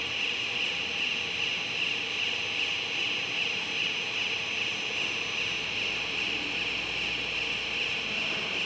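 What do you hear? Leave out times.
Compound bubble film production line running: a steady, loud machine hiss with several constant tones underneath, unchanging as the foil-backed bubble film winds onto the roll.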